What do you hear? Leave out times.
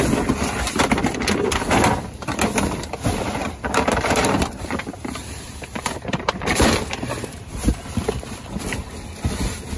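Plastic bags, bubble wrap and a dog-food sack rustling and crinkling in irregular bursts as trash is pushed aside in a dumpster.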